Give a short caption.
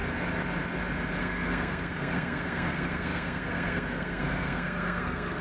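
Wood pellet biomass burner running, with a steady mechanical hum and several high whining tones, like a motor-driven fan.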